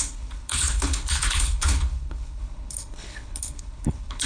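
Typing on a computer keyboard: two quick runs of keystrokes, one about half a second in and another near the end.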